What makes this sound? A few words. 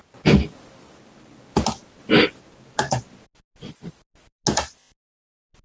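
computer clicks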